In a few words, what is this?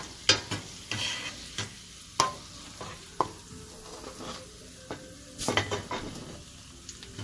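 frying pan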